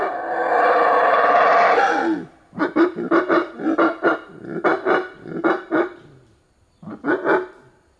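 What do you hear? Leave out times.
Monkey calls.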